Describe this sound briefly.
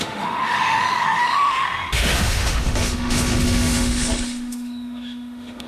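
A sharp bang.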